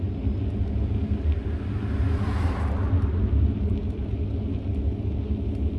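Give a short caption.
Steady low wind rumble on an action camera's microphone while riding a bicycle.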